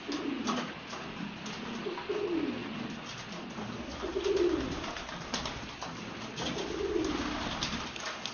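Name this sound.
pigeon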